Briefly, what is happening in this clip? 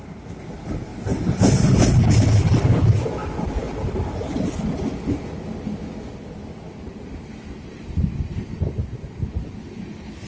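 Freight train passing close by at a station platform.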